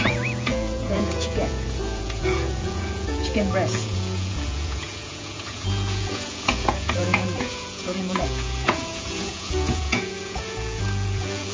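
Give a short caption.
Diced onion frying and sizzling in olive oil in a frying pan, stirred with a wooden spatula that clicks and scrapes against the pan again and again.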